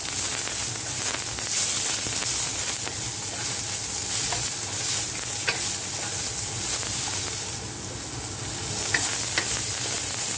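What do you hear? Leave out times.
Garlic sizzling in hot oil in a wok while a wooden spatula stirs and scrapes across the pan, with scattered clicks.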